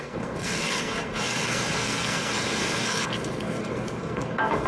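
Aerosol nonstick cooking spray hissing steadily onto a metal sheet pan for about two and a half seconds. Near the end, a few sharp clacks as asparagus spears are set down on the pan.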